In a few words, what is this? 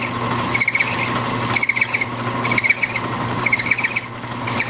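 lathe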